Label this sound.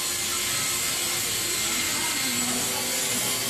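background noise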